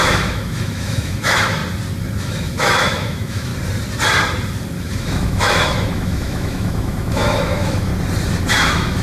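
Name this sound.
breathing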